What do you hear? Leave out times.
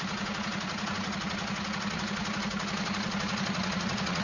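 Truck diesel engine running steadily at low revs while the truck reverses slowly, growing gradually louder.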